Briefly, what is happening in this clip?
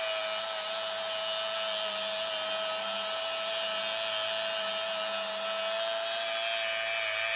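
Rotary car polisher running at low speed with a foam pad on the paint of a car bonnet, applying the final swirl-remover polish.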